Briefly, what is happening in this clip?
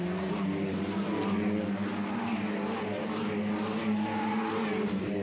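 Several Lightning Rod oval race cars' engines running as the pack passes through the bend, their overlapping engine notes rising and falling as each car goes by.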